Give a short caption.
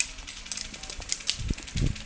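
Footsteps and shuffling on dry leaf litter and twigs: irregular crackling with dull thumps of movement, as a player moves into cover and crouches against a tree trunk.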